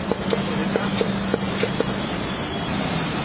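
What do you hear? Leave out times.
Factory assembly-hall ambience.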